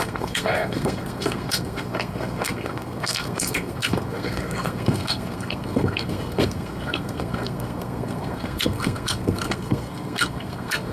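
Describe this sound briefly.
Close-miked eating of jjajangmyeon noodles with chopsticks.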